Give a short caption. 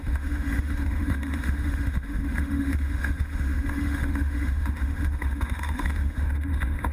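Mountain bike rolling over a leaf-covered dirt singletrack, heard through the on-bike camera's microphone: a loud, steady, deep rumble of wind and tyre noise, with small knocks and rattles from bumps in the trail.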